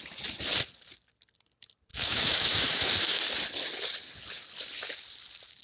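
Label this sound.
plastic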